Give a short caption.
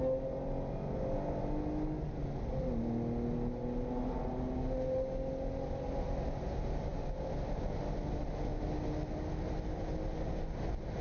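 1995 BMW M3's inline-six engine heard from inside the cabin, driven hard on track. The revs climb steadily through the gears.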